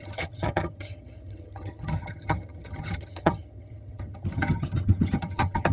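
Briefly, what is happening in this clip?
Plastic zip ties being threaded through the holes of a plastic milk crate: scattered small plastic clicks and rattles.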